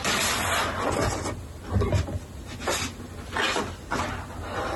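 Sheets of watercolor paper rustling and sliding against each other as they are handled: a longer rustle near the start, then several short ones.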